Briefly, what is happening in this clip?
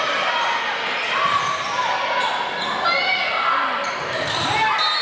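Indoor volleyball play echoing in a gym: the ball being struck and hitting the floor, sneakers squeaking on the hardwood, and spectators and players shouting and cheering.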